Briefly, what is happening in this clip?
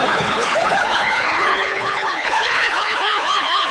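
A crowd of people laughing hard together, many voices at once, with hands clapping underneath.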